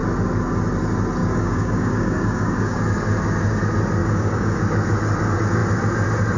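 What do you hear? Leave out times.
Heavy-equipment diesel engines running steadily, heard from inside a machine's cab.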